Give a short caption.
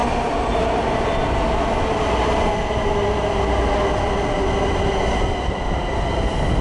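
Washington Metro train pulling into the station: rumble and rail noise from the cars.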